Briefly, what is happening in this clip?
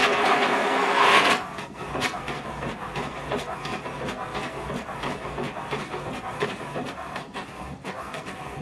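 HP DeskJet Plus 4120 inkjet printer printing a page.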